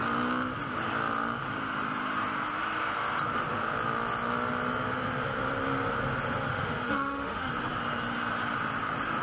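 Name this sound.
motorcycle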